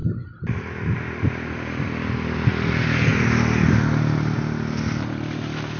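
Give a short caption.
A motor vehicle passing by.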